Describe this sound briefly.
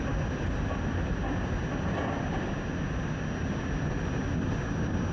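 R46 subway car running along the track, heard from inside the car: a steady rumble of wheels on rail with a few sharp clacks over rail joints.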